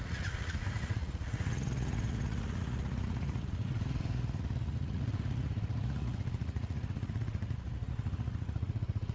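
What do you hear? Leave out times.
Single-cylinder Royal Enfield Bullet motorcycle engine running steadily, heard from the rider's seat.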